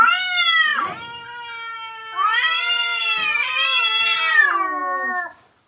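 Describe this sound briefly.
Two cats caterwauling at each other in an aggressive standoff: long, wavering yowls that rise and fall in pitch.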